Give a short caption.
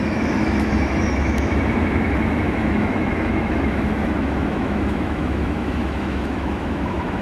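Class 37 diesel-electric locomotive with its English Electric V12 diesel engine running under power as it passes at close range, a loud, steady diesel engine sound.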